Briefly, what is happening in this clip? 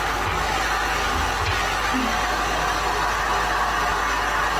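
Heat gun running steadily, blowing hot air onto a freshly cast head to dry off the water left in it.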